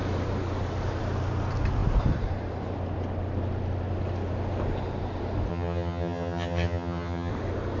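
Steady rush of fast river water over rocks, with a steady low hum underneath.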